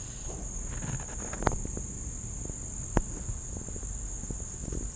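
Steady high-pitched chorus of insects, with a few light clicks and knocks from the phone being handled.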